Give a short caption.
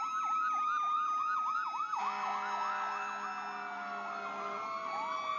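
Several fire truck and ambulance sirens sounding together as the vehicles pass: slow rising-and-falling wails overlap fast yelps. Steady low horn blasts come on and off several times.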